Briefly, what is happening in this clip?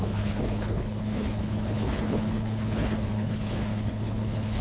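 Small fishing boat's engine running at a steady speed under way, a constant low hum, over wind buffeting the microphone and the rush of the wake.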